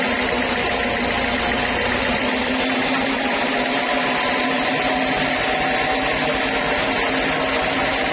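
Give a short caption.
A large band sawmill running steadily as it saws lengthwise through a log, giving a constant machine hum with a steady high whine.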